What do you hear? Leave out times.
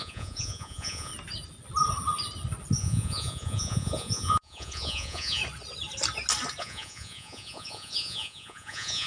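Birds chirping in quick short calls, with chickens clucking, over a thin steady high-pitched tone.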